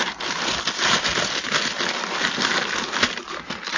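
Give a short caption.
Clear plastic wrap around a die-cast model truck trailer crinkling and crackling continuously as hands handle it in its foam packing tray.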